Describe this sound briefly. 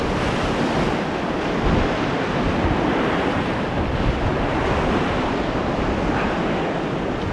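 Whitewater of a big river rapid rushing and churning around a canoe, with wind buffeting the microphone; the rush eases gradually as the boat rides out into calmer tail waves. A few brief thumps break through the noise.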